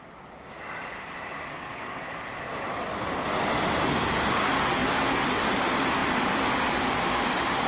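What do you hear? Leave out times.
A Hanshin rapid express electric train running through a station at speed without stopping.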